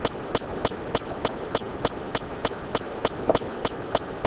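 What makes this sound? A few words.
ticking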